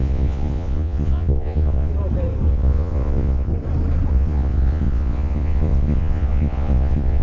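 Steady low wind rumble on the microphone of a walking camera, with indistinct voices of people in the street over it.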